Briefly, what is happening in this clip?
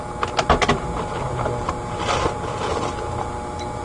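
Scattered clicks, taps and rustles of handling, over a steady background hum.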